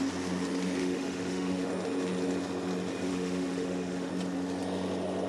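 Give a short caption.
AS Motor commercial battery lawnmower mulching grass: the motor and spinning blade give a steady hum over a hiss.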